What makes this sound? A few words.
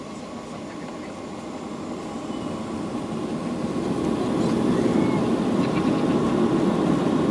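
jet engine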